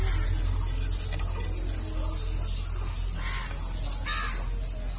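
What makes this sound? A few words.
insects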